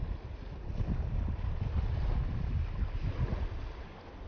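Wind buffeting the microphone in a loud, gusting rumble, with sea waves washing against the seawall beneath it.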